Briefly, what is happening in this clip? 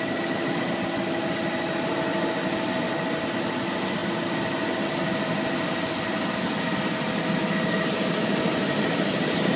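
Steady engine and airframe drone of a light aircraft in flight, heard from inside the cabin, with a constant hum and a thin whine over it.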